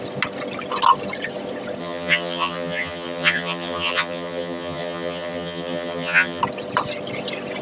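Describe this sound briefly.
Water dripping and splashing with sharp clinks of steel pots and utensils being washed by hand.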